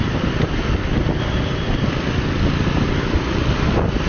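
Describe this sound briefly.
Wind buffeting the microphone of a moving motorcycle, a steady low rumble, mixed with the running engines of the motor scooters riding close ahead.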